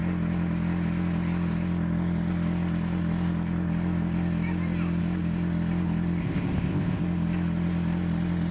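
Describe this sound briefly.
Tractor engine running steadily, driving the vacuum pump of a sewer suction tanker as it draws sludge through the hose.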